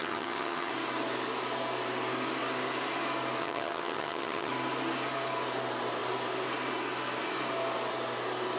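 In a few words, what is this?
vacuum cleaner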